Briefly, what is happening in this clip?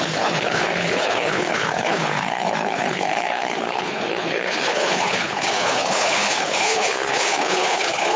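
Off-road enduro dirt-bike engines revving, their pitch rising and falling again and again as the throttle is opened and closed.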